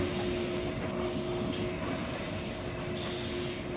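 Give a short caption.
Sri Lanka Railways Class B1 steam locomotive No. 340 'Frederick North' moving slowly under its own steam.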